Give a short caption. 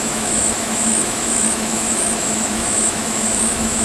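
Insects trilling steadily in a continuous, high-pitched chorus, with a faint low steady hum underneath.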